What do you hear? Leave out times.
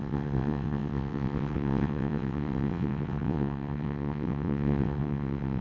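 Empty BNSF spine-car intermodal train rolling past at trackside: a steady rumble of steel wheels on rail, with repeated clacks as the wheel trucks go by.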